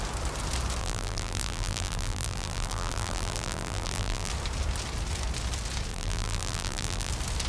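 Fire crackling steadily with many sharp little pops over a low rumble, with a hollow wind swelling about three seconds in.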